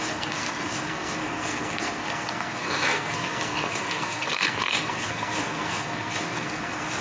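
Trigger spray bottle spritzing acid onto a galvanized steel sheet: short hissing squirts, about three a second. Two louder short sounds come about four and a half seconds in.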